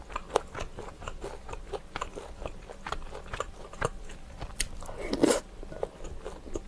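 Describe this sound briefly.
Close-miked eating sounds: a person chewing and biting spoonfuls of rice-cake and dumpling soup, with wet mouth clicks throughout and a few sharp clinks of the spoon against the glass bowl.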